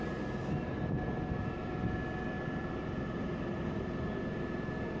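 Electric locomotive standing at the platform with its equipment running: a steady hum with a thin, high, unchanging whine, and a couple of light knocks in the first two seconds.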